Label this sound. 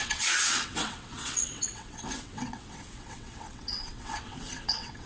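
plastic wrap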